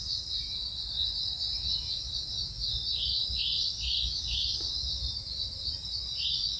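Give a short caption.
Dense insect chorus: a steady, high, finely pulsing buzz.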